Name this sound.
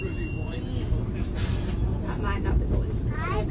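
bus engine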